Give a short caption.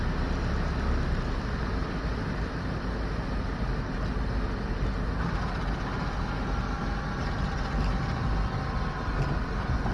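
Propeller aircraft's piston engine heard from inside the cockpit, a loud, steady drone.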